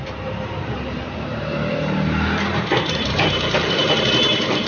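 Sewing machine running, stitching down the pleats of a salwar onto its waistband. It gets louder about two seconds in, with a few sharp clicks in the second half.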